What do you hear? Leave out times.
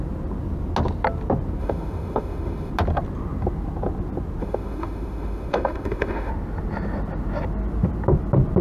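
Plastic cable ties being worked through a car's plastic wheel-arch liner and trimmed with side cutters, with rustling and knocking of plastic.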